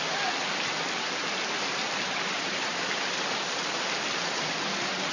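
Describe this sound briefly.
Steady hiss of heavy rain falling during flooding.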